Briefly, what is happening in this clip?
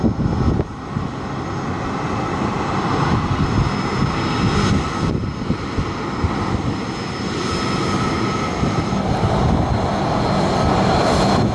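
Twin rear-mounted Rolls-Royce AE 3007 turbofans of an Embraer ERJ regional jet running as it taxis, a steady high whine over the engine noise.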